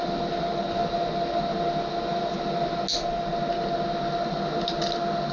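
Steady electrical hum of the powered stepper-motor CNC rig and its drivers. One sharp click about two and a half seconds in, then a couple of faint ticks a couple of seconds later.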